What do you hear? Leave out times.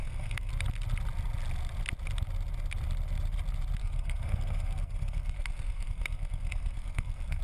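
Harley-Davidson V-twin engine running steadily at road speed under wind noise, heard from a camera mounted on the riding motorcycle, with scattered sharp ticks of raindrops hitting the camera.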